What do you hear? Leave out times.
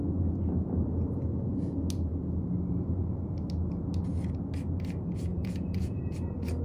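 Metal lightsaber hilt parts being handled, over a steady low hum. There are a few sharp clicks early on.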